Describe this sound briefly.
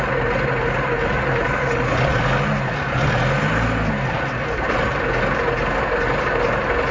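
Compact wheel loader's diesel engine running steadily, heard from the cab.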